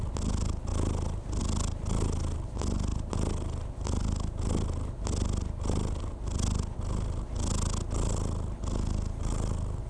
Sound effects > Animals
Pearl Purring
Subject : Pearl the cat, middle aged and a slightly chonky. Date YMD : 2025 November 21 Location : Albi 81000 Tarn Occitanie France. Hardware : Dji Mic 3 as mic and recorder. Weather : Processing : Trimmed and normalised in Audacity.
animal, cat, dji, feline, female, indoor, mic-3, mic3, middle-aged, pet, puring, purr, purring